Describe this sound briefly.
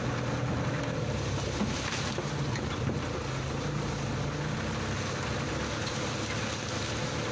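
Old truck's engine heard from inside the cab while it drives slowly over a rough muddy track. The engine runs steadily, its note stepping up and down several times as the revs change.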